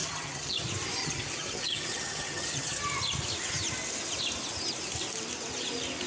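Small birds chirping faintly: short, high chirps that drop in pitch, coming every half second to a second, with a few soft low thuds.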